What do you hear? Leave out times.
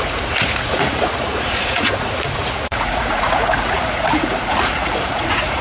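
Scattered light clicks and knocks over a steady outdoor hiss.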